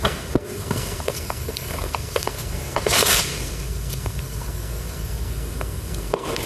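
Handling noises from a foam polishing pad and a polisher being picked up and readied: scattered light clicks and knocks, a short hiss about two and a half seconds in and a sharp knock near the end, over a faint low hum.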